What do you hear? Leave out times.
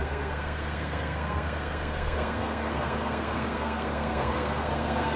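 Massey Ferguson farm tractor's diesel engine running steadily as it pulls a rotary hay rake across a field.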